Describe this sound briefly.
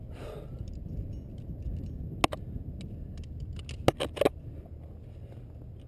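Climbing gear clinking.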